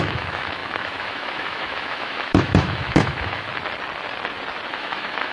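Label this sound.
fireworks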